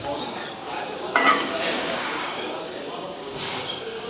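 Gym background: people talking, with metal weights clinking.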